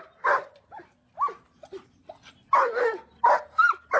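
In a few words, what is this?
dog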